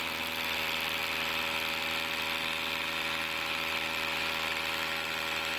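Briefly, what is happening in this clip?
Makita 18V sub-compact brushless rotary hammer hammer-drilling a half-inch hole into solid concrete through a Bosch Speed Clean dust-extraction bit.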